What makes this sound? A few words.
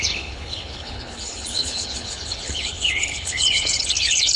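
birds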